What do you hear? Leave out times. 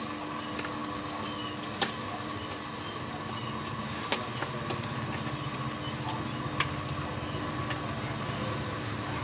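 An engine vehicle passes close by.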